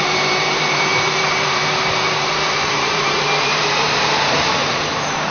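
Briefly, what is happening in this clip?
Steady mechanical drone with a constant high whine, as of a motor running.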